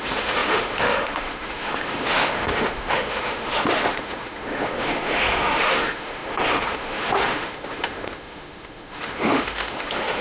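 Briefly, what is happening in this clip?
Footsteps through dense, dry brush, with bare branches and twigs rustling, scraping and snapping as they are pushed aside, in irregular bursts and a few sharp cracks.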